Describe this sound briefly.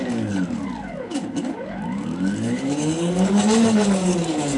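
Homemade pen plotter's motors whining as the pen carriage traces an outline. The pitch rises and falls in a series of arcs as each move speeds up and slows down.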